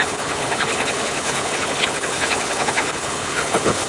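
Small metal clicks and scrapes as a brass gas-canister valve is handled and screwed into place, with a steady hiss behind them. The clicks come a few at a time, with a small cluster just before the end.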